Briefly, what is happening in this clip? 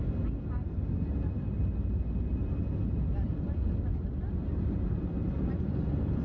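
Airbus A319 jet engines at takeoff thrust, heard inside the cabin over the wing, with the steady loud rumble of the takeoff roll.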